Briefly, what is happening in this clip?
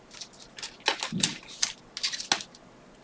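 Plastic trading-card pack wrappers crinkling and tearing open, with cards being handled, in irregular bursts of crackle and sharp clicks.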